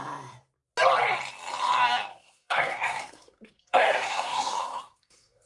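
A man retching and gagging over a toilet in about four rough, throaty heaves of a second or so each: his stomach rejecting the raw onion he has just eaten.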